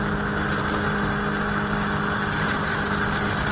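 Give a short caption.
Magni M16 autogyro in flight.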